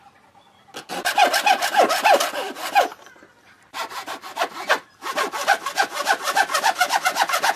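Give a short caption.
A steel chisel paring wood in short, repeated scraping strokes.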